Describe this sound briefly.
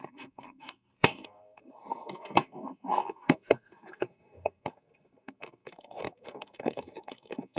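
Hands opening a small cardboard trading-card box: irregular scratching, scraping and crinkling with many sharp clicks as the box is picked at and its lid worked loose.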